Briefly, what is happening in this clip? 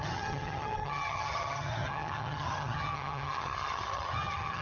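Live basketball game sound on a hardwood court: the ball bouncing, short squeaks and players' voices.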